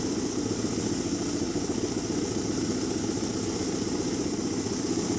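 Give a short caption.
Motorcycle engine running as the bike rides round the vertical wooden wall of a wall-of-death drum.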